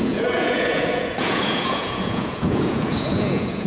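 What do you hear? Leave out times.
Badminton doubles rally on a wooden indoor court: sharp racket strikes on the shuttlecock, short high shoe squeaks on the floor, and players' voices.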